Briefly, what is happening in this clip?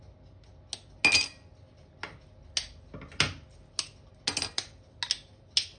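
A dark chocolate bar being snapped into squares by hand and the pieces dropped into an empty stainless steel saucepan: an irregular string of sharp cracks and clinks against the metal, a couple of them with a short ring from the pan.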